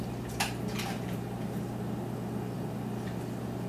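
Dry-erase marker strokes on a whiteboard, a few short faint squeaks about half a second to a second in, over a steady low hum.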